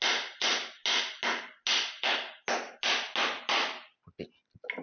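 Block of ice being crushed in a steel bowl by pounding it with a long pestle. About ten sharp, ringing strikes come at an even pace of roughly two and a half a second, stop about four seconds in, and a few light knocks follow.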